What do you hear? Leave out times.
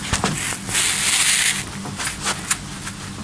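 Kittens mewing.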